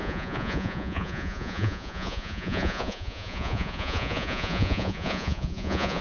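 Wind buffeting the camera microphone on a fast mountain bike descent, with the tyres rumbling over a dirt singletrack and the bike clattering over bumps. It eases briefly a little after three seconds.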